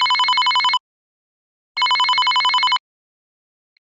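Telephone ringing: two rings, each about a second long with a fast trill, a second apart.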